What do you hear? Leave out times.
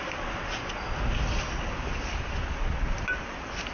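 Hand tools and steel suspension parts clinking and knocking as a car's front lower control arm is worked loose.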